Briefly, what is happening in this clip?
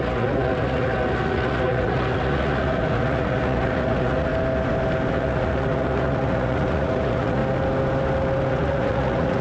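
Two-stroke stock racing outboard on a B Stock Hydro hydroplane, running at race speed with a steady, high-pitched engine note over rushing wind and water.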